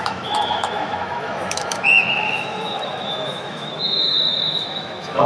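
Arena hall ambience from a multi-mat wrestling tournament: scattered clicks and knocks, with several high, steady whistle tones, one lasting about three seconds. A man's voice comes in near the end.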